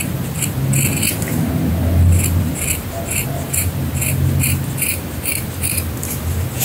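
Scissors snipping around the edge of a felt cutout, a run of many short, faint snips at about three a second.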